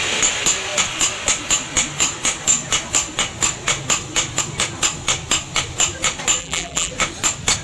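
Hand hammer forging a red-hot steel meat cleaver blade on a small post anvil. The blows come steadily, about three a second, each a sharp metallic clank with a short high ring.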